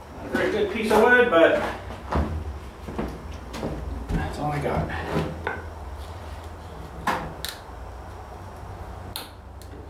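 Irregular clunks and scrapes of a wooden stick worked against a tractor's front axle as it is levered, with a few sharp knocks near the end. A short stretch of voice comes about half a second in.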